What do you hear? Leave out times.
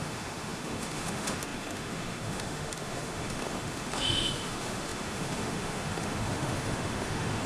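Steady hiss of rain and a road bike's tyres on a wet road, with scattered ticks of raindrops striking the camera.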